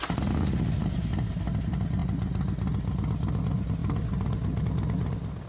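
Motorcycle engine running steadily with a fast, even beat, coming in abruptly and fading away near the end.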